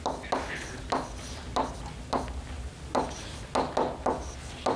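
Chalk writing on a blackboard: about ten sharp taps and short scratches at uneven intervals as the chalk strikes and drags across the slate.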